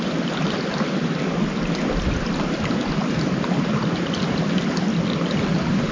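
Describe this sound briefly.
Small mountain creek babbling steadily.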